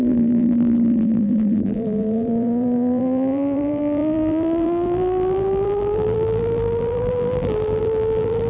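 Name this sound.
motorcycle engine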